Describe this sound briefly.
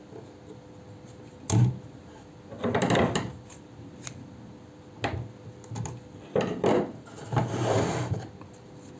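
Hands handling the bobbin winder and bobbin of a 1913 Singer 66 sewing machine.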